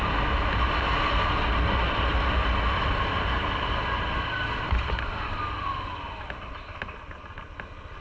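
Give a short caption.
Motorcycle being ridden on the road: engine running under steady wind and road noise.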